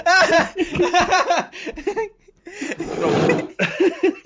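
Two men laughing hard in fits and bursts, with a brief scuffling noise about three seconds in.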